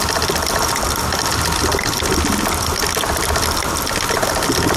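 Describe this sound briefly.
Underwater ambience on a coral reef: a steady wash of water noise dotted with many scattered sharp clicks and crackles.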